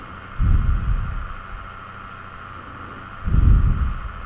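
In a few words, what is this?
breathing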